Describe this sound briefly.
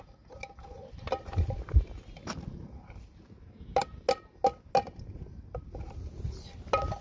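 Metal tapping and clinking on a tin can as it is worked open with a metal tool: irregular sharp, ringing strikes.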